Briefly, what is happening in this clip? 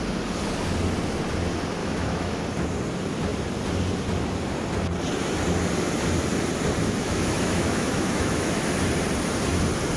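Floodwater of a swollen river rushing and churning past bridge piers, a loud steady roar, with wind buffeting the microphone.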